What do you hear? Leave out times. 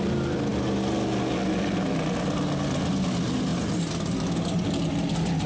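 Race car V8 engines running at low speed with a deep, steady burble.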